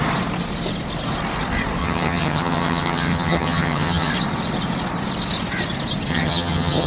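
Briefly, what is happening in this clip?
Outdoor background: a steady low hum of distant traffic with scattered short bird calls, and faint clicks and rustles of a ribbon being wound around a wire hanger.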